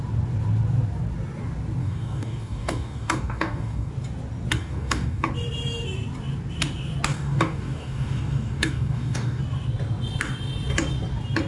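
Heavy butcher's cleaver chopping a rack of mutton ribs into chops on a wooden chopping block: a string of sharp, irregular chops, about one or two a second, starting about two and a half seconds in, over a steady low hum.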